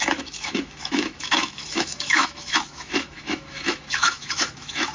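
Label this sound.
ice chewing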